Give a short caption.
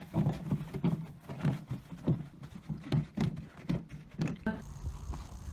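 Horse playing with a large plastic tub.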